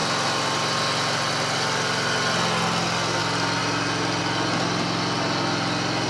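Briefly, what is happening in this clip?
Scag Tiger Cub zero-turn mower's engine running steadily.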